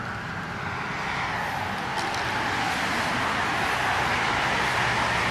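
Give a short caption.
Street traffic noise: a low steady engine hum.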